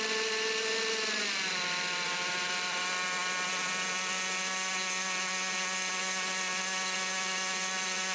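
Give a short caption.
Nitro RC truck's small glow-fuel engine running at a steady, loud high idle.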